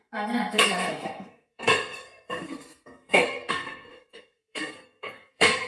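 Glass tumblers and glass bowls clinking and knocking as they are handled and set down on a table: a string of sharp, irregular clinks, each ringing briefly.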